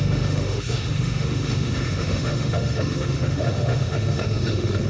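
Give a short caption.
Dog panting steadily in quick, even breaths, over a steady low hum.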